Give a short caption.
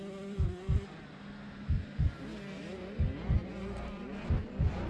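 KTM SX85 two-stroke engine revving up and falling back again and again as the bike is ridden through its gears.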